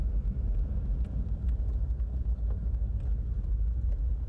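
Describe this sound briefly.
Inside a vehicle driving on a rough gravel track: a steady low rumble of engine and tyres on gravel, with scattered small knocks and rattles.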